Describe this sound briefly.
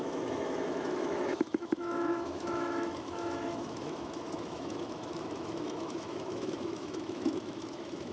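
A G-scale model diesel locomotive and its freight cars roll past over garden-railway track, with a steady clatter of wheels that grows louder as the train nears.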